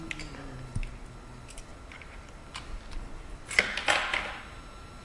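Scattered light clicks and handling noises from working at a laptop, with a brief low hum near the start and a short rustling burst about three and a half seconds in.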